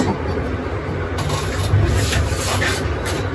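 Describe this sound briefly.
Steady low hum and room noise, with a few faint clicks and scrapes.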